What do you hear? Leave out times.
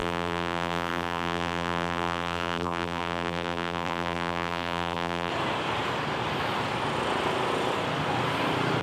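Steady road traffic noise, an even rush of passing cars and motorbikes.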